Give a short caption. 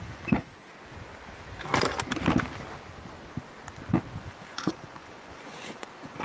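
Boots and a trekking pole on loose rock: irregular sharp knocks and scrapes of stone underfoot.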